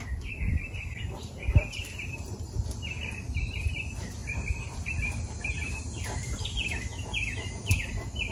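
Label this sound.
bird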